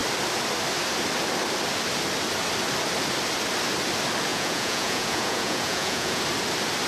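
Waterfall pouring: a steady, loud, dense rush of falling water that cuts in abruptly just after the start.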